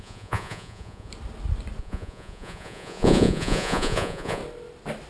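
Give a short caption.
A house's front door being handled and pushed shut: a few light knocks and clicks.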